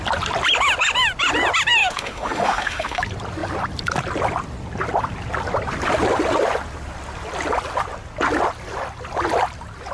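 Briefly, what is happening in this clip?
Killer whale (orca) calls: a series of squealing whistles that rise and fall in pitch.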